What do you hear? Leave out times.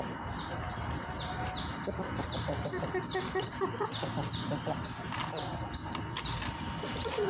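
Bangkok gamefowl clucking.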